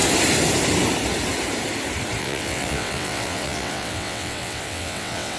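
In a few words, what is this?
ocean waves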